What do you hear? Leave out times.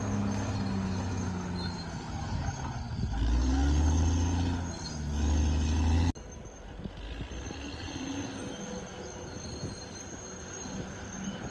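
Caterpillar D6R XL bulldozer's diesel engine working.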